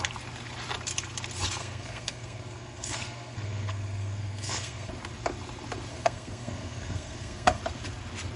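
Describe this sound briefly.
Scattered light clicks and knocks of kitchen work while cooking, over a steady low hum.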